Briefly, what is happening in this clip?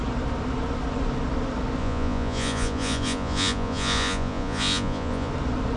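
Short hissing bursts of aerosol spray cleaner fired through an extension straw into a Briggs & Stratton push-mower carburetor's jets and passages, blowing out water that had got into the fuel.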